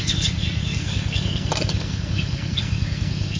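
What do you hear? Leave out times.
Young chicks peeping: many short, high calls in quick succession, with scattered sharp clicks and a steady low hum underneath.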